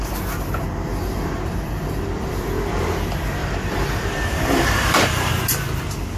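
Plastic scooter footboard panel being worked into place with a metal tool over a steady low rumble, with one sharp click about four and a half seconds in and a lighter one just after.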